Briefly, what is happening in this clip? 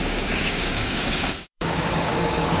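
Light diesel truck engines running as the trucks drive along the road, heard in three short clips, each cut off abruptly with a brief silence between.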